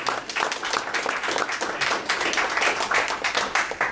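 Audience applauding with many separate hand claps, dying away about four seconds in.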